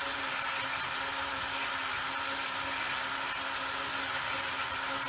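Small electric motor and drive of a Powerline T-Class model locomotive running steadily, its powered wheels spinning in place on a paper towel to scrub grime off them. The whir cuts off abruptly near the end.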